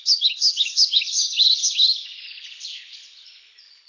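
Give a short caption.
A bird singing.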